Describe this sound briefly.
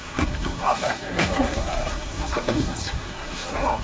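Indistinct voices talking and calling out, over a low rumble of wind on the microphone.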